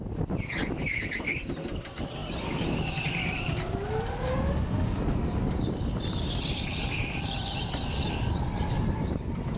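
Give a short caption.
Go-kart running at speed, recorded on board: its motor makes a steady loud drone with pitch rising and falling slightly.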